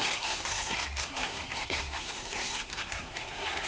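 Milk poured from a carton onto breakfast cereal in a bowl, faint, with a light patter of small ticks.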